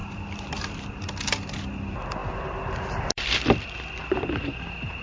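Campfire burning with a few light crackles over a steady high-pitched tone. After a sudden cut about three seconds in, a few knocks and clatters as items are handled on a plastic esky lid.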